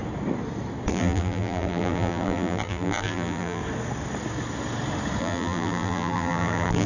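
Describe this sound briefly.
Aerial fireworks shells bursting: about seven sharp, loud bangs at uneven intervals, two of them coming in quick pairs, over a continuous low rumble.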